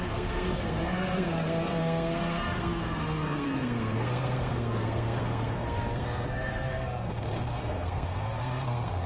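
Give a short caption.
Direct-drive dirt kart engine running flat out around the track, heard on board. Its revs rise and fall with road speed through the corners, since a direct-drive kart has no clutch between engine and axle.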